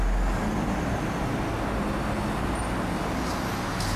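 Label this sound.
vehicle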